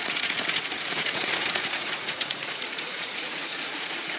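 Lego City toy train running on its plastic track: a steady mechanical whir from the motor with rapid, even clicking and rattling from the wheels and track.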